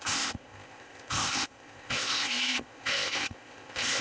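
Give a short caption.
Power drill boring shallow round holes into a pine board.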